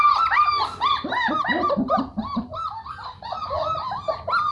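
A litter of German shepherd puppies whining and yelping: many short, high, arching calls in quick succession, several a second and overlapping, thinning briefly a little past the middle.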